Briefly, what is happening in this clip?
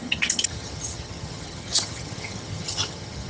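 A wooden stir stick scraping around a plastic cup, mixing hardener into polyester gelcoat. A few faint clicks come first.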